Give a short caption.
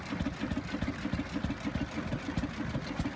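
Small vintage stationary engine running with a rapid, steady beat.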